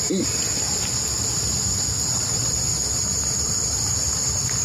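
Steady high-pitched buzzing of insects in the surrounding trees, with one short rising-and-falling call about a third of a second in.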